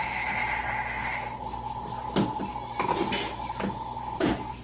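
Plastic toy kitchen pieces knocking and clattering as children play: a few scattered clacks, the sharpest about four and a half seconds in, after a brief hiss at the start.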